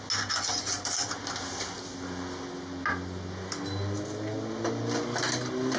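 Workshop hand-tool work on a motorcycle exhaust: a quick run of small metallic clicks, like a ratchet being worked, in the first second or so. Then scattered single clicks and light metal taps as the stainless pipe is handled.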